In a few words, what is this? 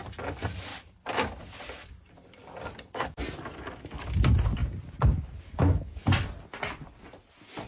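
handling noises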